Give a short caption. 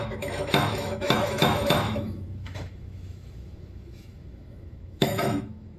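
Steel lathe tooling, a spindle and a collet, clinking and scraping against metal as it is handled, in several short bouts with sharp clicks and a brief ringing tone.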